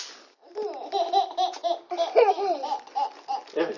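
A bang snap (snap rock) cracks once against concrete right at the start, then a baby laughs in a string of short, giggly bursts for about three seconds.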